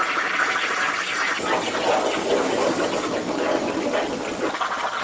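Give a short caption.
CNC plasma cutter torch cutting metal plate: a loud, steady hiss of the plasma arc.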